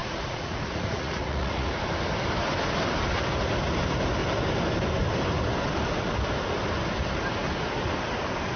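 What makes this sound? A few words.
surf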